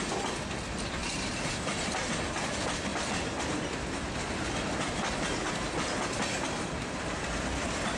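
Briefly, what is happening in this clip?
Tank cars and covered hoppers of a freight train rolling steadily past: continuous wheel and rail noise with a repeating clickety-clack of the wheels.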